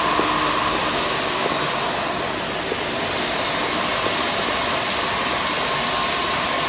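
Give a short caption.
Steady mechanical hum and hiss with a faint high whine running through it. There are no distinct knocks or events.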